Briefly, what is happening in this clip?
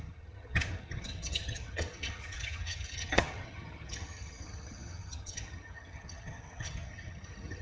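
Computer mouse clicking: a string of irregular, short, sharp clicks.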